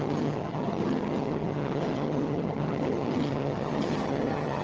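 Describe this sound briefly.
Long freight container train passing close at speed: a heavy rumble with a rhythmic clatter of wheels over the rail joints.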